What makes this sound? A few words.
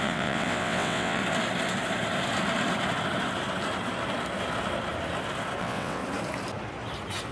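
spray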